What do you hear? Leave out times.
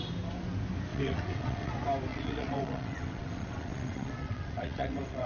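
Voices talking at a table over a steady low rumble of road traffic.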